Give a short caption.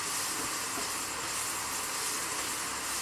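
Indian gooseberries (amla) cooking in hot spiced oil in a pan, a steady sizzle, while they are stirred with a wooden spatula.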